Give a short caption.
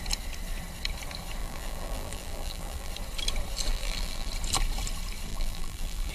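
Water lapping and splashing around two kayaks, over a steady low rumble, with a few sharp knocks.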